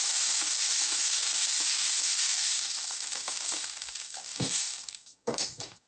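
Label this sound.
rice pouring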